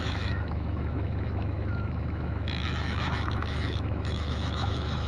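Fishing reel being cranked in spells of a second or so to bring in a hooked fish, a whirring over a steady low hum from the boat.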